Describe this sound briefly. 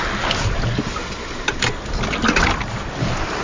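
Sea waves and wind around a small inflatable boat sitting in light surf, with a scatter of sharp knocks and clacks on board.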